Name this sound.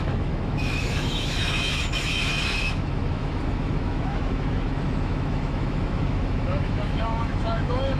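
forklift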